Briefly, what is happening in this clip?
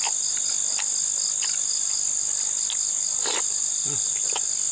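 A steady, high-pitched chorus of insects chirring in the undergrowth, with scattered light clicks of a metal spoon against a glass bowl and a few brief bird calls.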